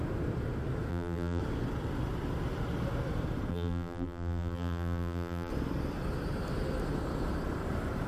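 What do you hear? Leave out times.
Honda Airblade scooter riding along at low speed, its engine running under a steady rush of wind noise on the microphone.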